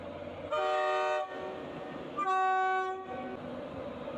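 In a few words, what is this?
train horn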